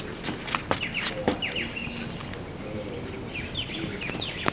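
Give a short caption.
Outdoor rainforest ambience.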